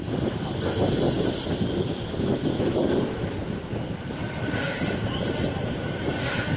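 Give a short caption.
Steam-hauled passenger coach rolling along the track, with a continuous rumble and clatter of wheels and car body.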